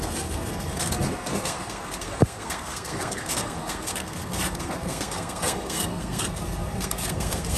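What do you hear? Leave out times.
4225C truck's diesel engine running steadily on the move.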